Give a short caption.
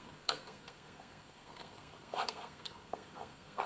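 Light, irregular clicks and taps of fingers and rubber bands against a plastic Rainbow Loom's pegs as loom bands are hooked and set in place.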